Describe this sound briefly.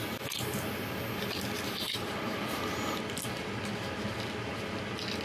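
Clear plastic zip bags of small screws being handled, giving a few short crinkles and crackles.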